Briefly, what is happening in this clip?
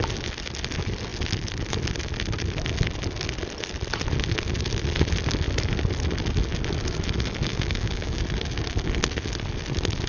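Small kindling fire catching from birch bark and crackling. A stretch of louder knocks and rustling follows.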